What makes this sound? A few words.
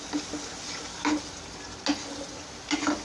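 stirring pan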